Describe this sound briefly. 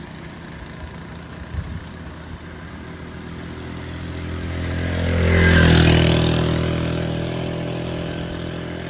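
A motor vehicle passes close by: its engine note builds up, peaks and fades away, the pitch dropping slightly as it goes past.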